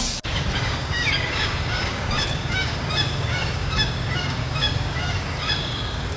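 Many short, high chirping animal calls repeating quickly over a steady low rumble, after a brief dropout about half a second in.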